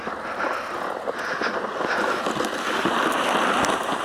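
Steady scraping hiss of a plastic sled and feet moving over packed, icy snow, with a few faint crunches.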